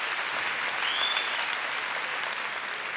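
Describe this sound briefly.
Large arena crowd applauding.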